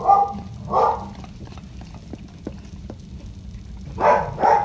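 Newborn Airedale puppy squealing in short, high cries, two near the start and two near the end, with a few faint clicks between. It is being rubbed dry with a towel, and the squeals are the stimulation that gets a newborn pup breathing and clearing fluid from its nose and lungs.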